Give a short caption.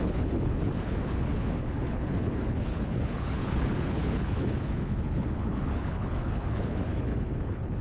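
Wind buffeting a GoPro's microphone as a skier runs fast down a groomed piste, with the hiss of the skis carving on the snow swelling and fading through the turns.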